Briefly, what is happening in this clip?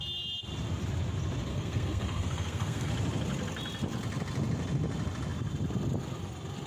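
Street traffic noise: motor vehicle engines running, with faint voices in the background.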